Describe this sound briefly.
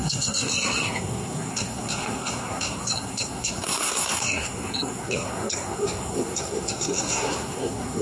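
Birds singing outdoors.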